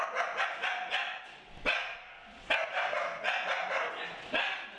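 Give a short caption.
Several caged shelter dogs barking over and over.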